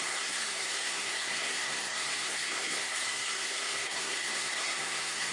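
Filo pastry frying in oil in a pan: a faint, steady sizzle with small crackles.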